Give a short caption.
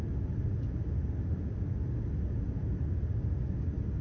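Jet airliner landing, heard from inside the cabin: a steady engine and airflow rumble.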